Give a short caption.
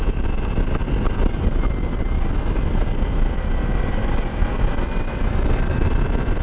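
Wind buffeting the microphone on a moving Kawasaki Ninja-style sport motorcycle, with the bike's engine running steadily underneath.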